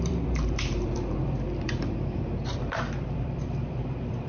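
Crab leg shells being snapped and cracked open by hand, a few sharp cracks, the loudest about three seconds in, with soft squishing of wet shellfish.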